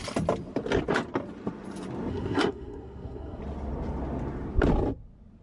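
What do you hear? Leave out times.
Driver getting out of a parked Jeep: a string of clicks and rattles of keys and fittings, a louder click.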